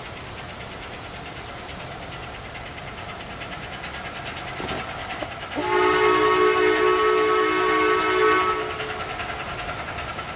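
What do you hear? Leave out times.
12-inch gauge live steam locomotive drawing closer, its running noise growing louder, and blowing its steam whistle as a chord of several notes.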